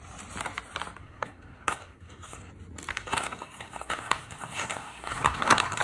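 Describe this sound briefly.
A paper bag being unfolded and opened by hand.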